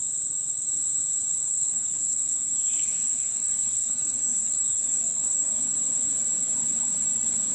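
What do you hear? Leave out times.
Steady high-pitched insect drone.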